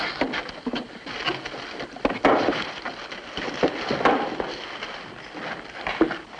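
Irregular wooden knocks, creaks and scraping: boots on a wagon's floorboards and wooden barrels being moved and opened.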